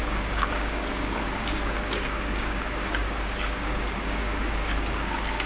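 Two people chewing and crunching pani puri (fuchka), the crisp fried shells giving scattered sharp crackles and clicks.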